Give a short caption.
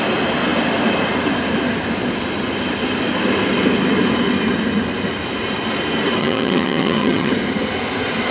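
Stadler KISS double-deck electric multiple unit in motion: a steady rumble of wheels on rail with a thin high electric whine from the traction equipment.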